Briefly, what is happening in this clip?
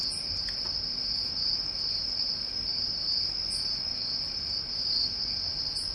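Crickets trilling, a steady high-pitched chirring that runs without a break.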